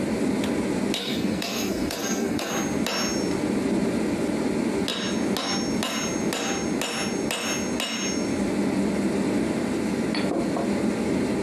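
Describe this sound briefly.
A hand hammer strikes a handled top tool held on a red-hot steel sword-guard bar on the anvil, each blow ringing metallically.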